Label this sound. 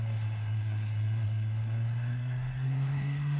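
motorcycle engine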